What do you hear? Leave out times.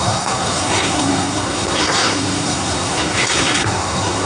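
Hoover Dynamic front-loading washing machine's drum turning slowly with a steady motor hum, while wet, foamy laundry sloshes and drops inside it in several short splashing bursts. The machine is struggling with a very unbalanced load and a suds lock, excess foam that holds up its spin.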